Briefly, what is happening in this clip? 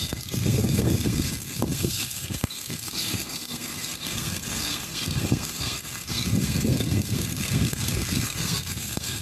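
Stick (arc) welding: the electrode arc crackles and sizzles steadily as the weld is laid. A low rumble underneath swells and fades several times.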